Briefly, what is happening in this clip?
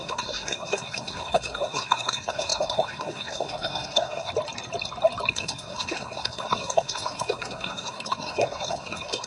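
Water in a freshwater aquarium trickling and splashing steadily, a continuous patter of many small drips.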